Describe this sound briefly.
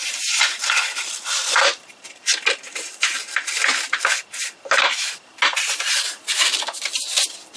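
Old book-page paper rustling and crinkling as hands fold and press a paper petal.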